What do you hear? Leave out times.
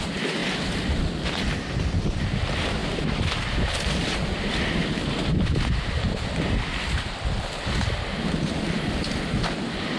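Wind buffeting the microphone with a steady low rumble, over footsteps crunching through dry leaves and patchy snow as someone walks up a wooded slope.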